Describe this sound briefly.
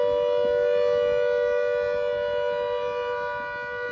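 Klaxon GP8 siren starting up.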